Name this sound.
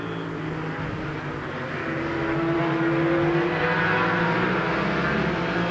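motorcycle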